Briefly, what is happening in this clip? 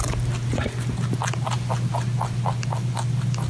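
A rabbit biting and chewing a raw carrot.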